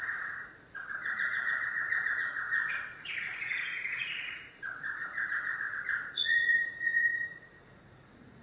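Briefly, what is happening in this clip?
Domestic canary singing.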